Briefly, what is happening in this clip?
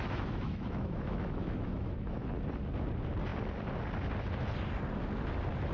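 Snowmobile running steadily at speed along a trail: a constant engine drone and track rumble, heavily mixed with wind buffeting the microphone.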